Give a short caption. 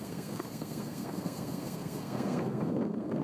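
Wind buffeting the microphone on a moving speedboat, over the rush of the boat's motor and water.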